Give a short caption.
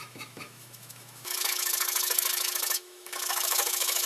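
Small 3D-printed plastic lure body being rubbed and sanded by hand, in runs of scratchy strokes with short pauses.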